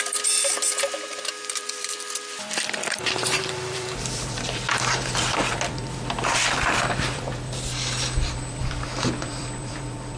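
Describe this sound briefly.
Lego Mindstorms NXT robotic arm drawing with a pen, its sound sped up tenfold.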